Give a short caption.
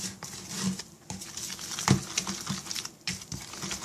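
Plastic spoon stirring and scraping a thick paste of protein powder and water in a plastic tub: irregular soft scrapes and taps, with a couple of sharper clicks.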